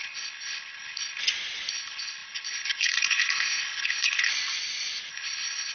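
Sharp plastic clicks and clacks of Winsor & Newton Promarker felt-tip marker pens being handled and swapped: a quick run of clicks about two and a half seconds in, then one louder click about a second later, over a faint steady hiss.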